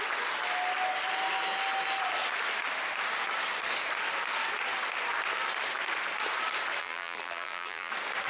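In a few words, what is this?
applause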